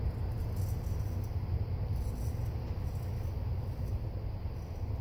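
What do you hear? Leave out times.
A steady low rumble, with faint, brief scrapes of a 7/8" straight razor cutting two days of stubble through shaving lather.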